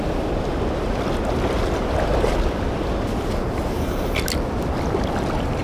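Fast, high river water rushing and lapping around a wading angler, with wind rumble on the microphone. A couple of sharp clicks stand out, the clearest about four seconds in.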